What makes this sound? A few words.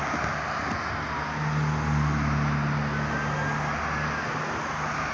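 siren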